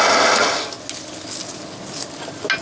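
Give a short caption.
Bench oil-film friction tester running.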